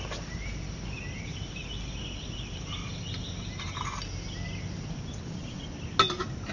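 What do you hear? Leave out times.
Scattered sharp metal clinks and knocks as a stainless gooseneck kettle and small metal cookware are handled on a canister gas stove. Insects chirp steadily in the background.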